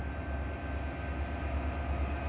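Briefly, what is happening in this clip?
Two Southern Pacific diesel-electric freight locomotives rumbling past at slow speed, slowing as they pull a string of freight cars through the station.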